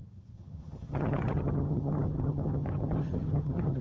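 Strong wind blowing across the microphone: a low, buffeting rush that is weaker at first, swells sharply about a second in, and stays loud.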